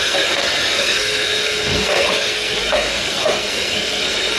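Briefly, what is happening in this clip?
Electric hand mixer running steadily, its beaters whipping evaporated milk in a plastic bowl as it thickens to a cream.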